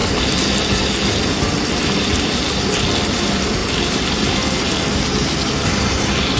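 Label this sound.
frying steak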